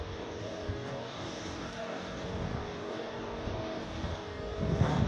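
A steady motor hum with several held tones over a low rumble; a louder low rumble comes in near the end.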